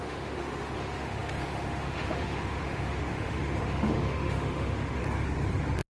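Wind rumbling on the phone's microphone, a steady low rumble that slowly grows louder, with a few faint ticks; it cuts off suddenly near the end.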